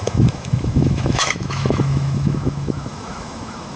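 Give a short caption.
A softball bat cracking against tossed softballs during batting practice.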